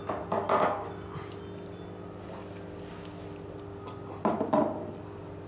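Cats eating a lickable treat from a small dish on a wooden table: the dish knocks and clinks in two short clusters, about half a second in and again near the end, over a steady low hum.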